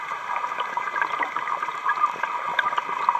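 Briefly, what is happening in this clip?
Scuba diver breathing through a regulator underwater.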